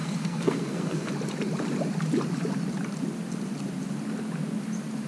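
Carp splashing at the water's surface at the bank as it is landed: a string of small irregular splashes over a steady low background rumble.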